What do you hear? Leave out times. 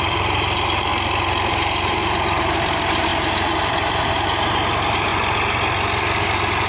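Farm tractor's diesel engine running steadily and faintly while pulling a tine cultivator through the field.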